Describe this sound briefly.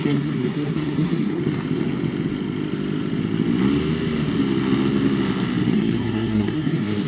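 Four-cylinder two-stroke DLE 222 gas engine on canister mufflers in a 42% Dalton Extra 300 RC aerobatic plane, running at low throttle as it lands and rolls out on grass, growing louder as it comes near.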